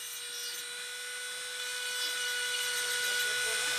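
Flexible-shaft rotary carving tool running with a steady high whine as its bit grinds at stone, growing slightly louder and then cutting off abruptly at the end.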